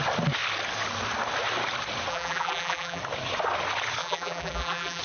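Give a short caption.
Wading through shallow floodwater in tall grass: continuous splashing and sloshing of water with grass rustling.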